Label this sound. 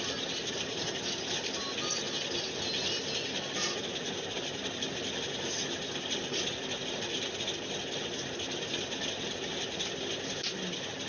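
ceiling fan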